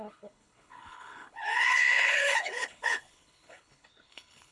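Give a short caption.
Chickens clucking in short calls.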